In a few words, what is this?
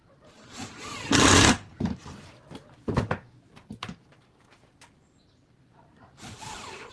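impact driver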